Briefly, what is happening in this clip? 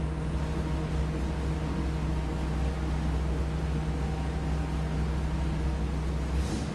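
383 stroker small-block Chevy V8 running on an engine dyno: it idles steadily.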